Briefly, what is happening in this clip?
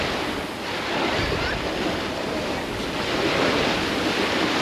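Sea surf breaking on a beach.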